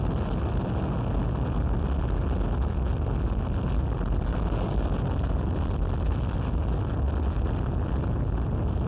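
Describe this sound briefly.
The Saturn V's five F-1 first-stage engines heard from miles away as the rocket climbs: a loud, steady, unbroken rumble, heaviest in the deep bass, recorded on a small portable tape recorder that dulls the top end.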